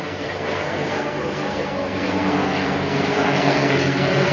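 Formation of three single-engine propeller planes flying over, their engines droning steadily and growing louder as they approach.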